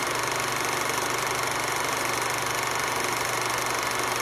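A steady droning noise with hiss and a constant low hum, unchanging throughout.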